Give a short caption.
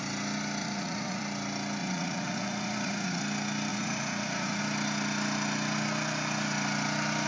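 Small engine of a shed mule running steadily while it pushes a shed across grass.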